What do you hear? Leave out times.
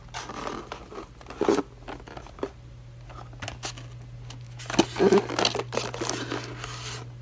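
Cardboard toy-box packaging and its clear tape being handled and torn apart by hand: irregular rustling, ripping and sharp clicks in bursts, over a steady low hum.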